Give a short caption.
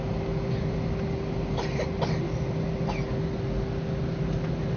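Steady engine and airflow noise inside a jet airliner's cabin while it taxis, with a constant hum and a held tone.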